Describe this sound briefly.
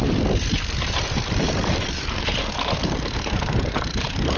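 Electric mountain bike rolling down a rough, stony dirt singletrack. Tyre noise and frequent short knocks and rattles come from the bike over the ground, with a heavy low rumble of wind on the camera microphone.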